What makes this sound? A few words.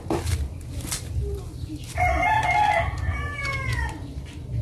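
rooster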